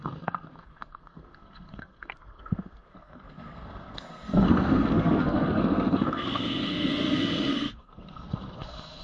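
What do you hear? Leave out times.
Scuba diver breathing through a regulator underwater.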